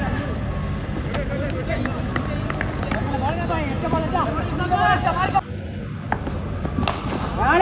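Shouting and chatter of cricket players and spectators at an outdoor ground, with a few sharp knocks and one louder sharp crack near the end.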